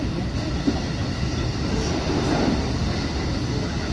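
JR West 221 series electric train running, heard from inside at the front: a steady rumble of wheels on rail with some faint clatter.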